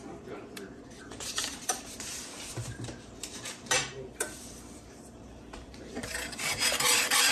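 Metal wire whisk stirring chocolate gravy in a cast iron skillet, a scraping, rubbing noise that starts about six and a half seconds in and grows louder. Before that it is mostly quiet, with a few light knocks and one sharp knock about three and a half seconds in.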